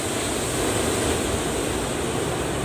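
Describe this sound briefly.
Ocean surf breaking and washing up a sandy beach, a steady rushing noise that swells and eases with each set of waves.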